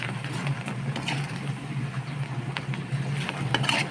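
Sliced onions frying in hot oil in a steel pan, sizzling steadily while a metal ladle stirs and scrapes against the pan, with a few sharper clinks near the end. A steady low hum runs underneath.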